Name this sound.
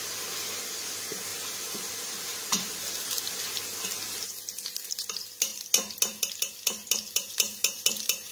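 frying meat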